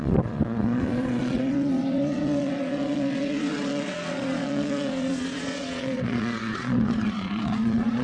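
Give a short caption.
An SUV's engine held at high revs as it climbs a steep sand dune.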